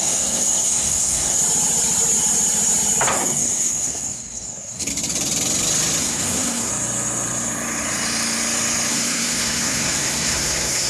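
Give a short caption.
Wood-Mizer LT15 band sawmill's 15 hp Kohler Pro-15 petrol engine running under load while the band blade saws a board lengthwise off a pine log, with a steady high whine over the engine.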